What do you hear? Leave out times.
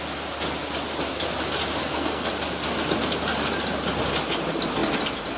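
Swamp buggy running along a dirt trail: a steady engine note with the clatter and rattle of the open vehicle's frame and railings. The engine note shifts to a new level a few times.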